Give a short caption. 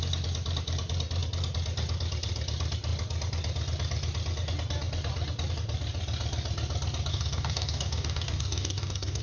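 Harley-Davidson motorcycle's V-twin engine starting abruptly and running with a steady low rumble.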